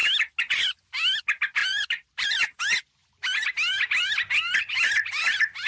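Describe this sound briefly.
Yellow-vented bulbuls (trucuk) chattering noisily in a dense run of quick, bubbly calls.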